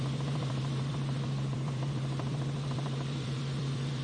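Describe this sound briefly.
Helicopter in flight: the loud, steady drone of its engine and rotor, a low hum at an even pitch.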